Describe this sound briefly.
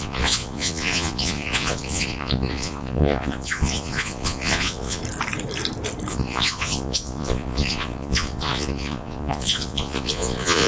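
A person eating.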